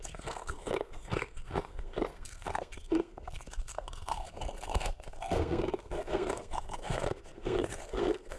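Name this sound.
ice chewing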